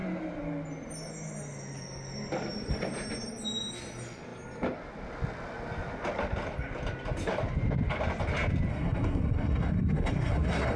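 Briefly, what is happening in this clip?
Compressed-natural-gas Peterbilt 320 side-loader garbage truck working along the curb: the engine slows and settles into a steady run, with air-brake hisses and a run of clanks and knocks from the automated arm and the carts.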